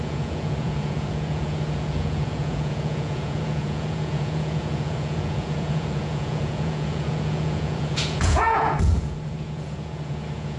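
Kendo strike about eight and a half seconds in: a loud shouted kiai together with sharp cracks of bamboo shinai hitting armour, a second crack about half a second later. A steady low hum runs under the rest.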